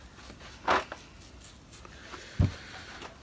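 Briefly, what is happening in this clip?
A few handling knocks as vacuum cleaner parts are moved about on a workbench.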